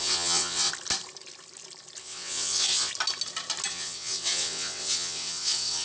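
Mutton and spices sizzling in a hot pressure cooker as ground nihari masala and green chillies go in and are fried, with a sharp knock about a second in and scattered clicks of the spoon and plate against the pot.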